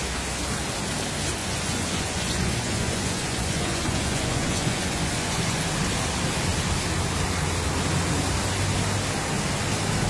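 Heavy rain falling steadily on a flooded street, a constant hiss. Through the middle of it a pickup truck's engine and tyres pass, splashing through the floodwater.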